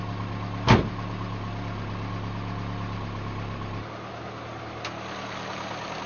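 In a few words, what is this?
truck engine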